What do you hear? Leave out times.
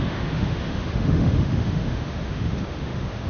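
Low, uneven rumble of a jet airliner's engines heard from far off as it lands and rolls out, mixed with gusty wind buffeting the microphone.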